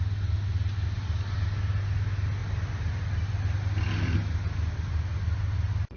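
Narrowboat engine running steadily, a low throb heard from on board; it cuts off suddenly near the end.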